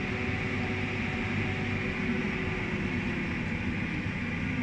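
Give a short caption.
CLAAS Axion 960 TerraTrack tractor's six-cylinder diesel running as the tractor drives across the field, heard inside the cab as a steady drone.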